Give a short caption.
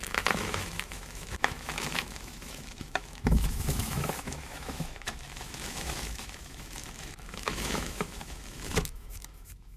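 Hands crushing, squeezing and rubbing dyed gym chalk powder in a tray: soft powdery crunches and rustles at irregular moments.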